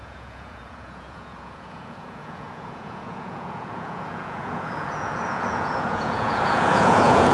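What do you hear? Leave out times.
A road vehicle driving past.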